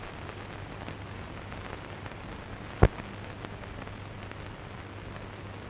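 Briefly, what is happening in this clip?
Hiss and a low hum of an old newsreel film soundtrack with no speech, broken by four sharp clicks or pops spread through it.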